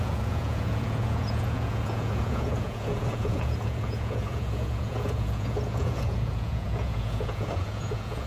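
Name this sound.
diesel engine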